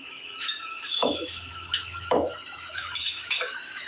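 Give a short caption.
Butcher's cleaver chopping mutton on a wooden chopping block: a series of sharp chops at uneven intervals.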